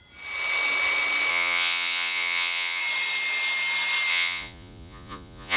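Cordless oscillating multi-tool cutting into wood, giving a steady, high-pitched buzz. It stops about four and a half seconds in and starts cutting again near the end.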